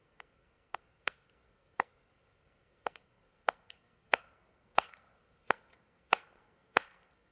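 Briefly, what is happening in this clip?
Kindling being chopped, a blade striking wood.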